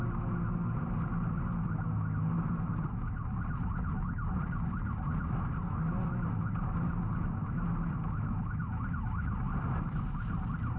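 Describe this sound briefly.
Can-Am X3 side-by-side engine running hard under race load, its note rising and falling with throttle, with a steady high whine over it.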